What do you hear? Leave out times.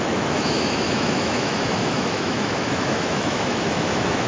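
Slow, deep breathing.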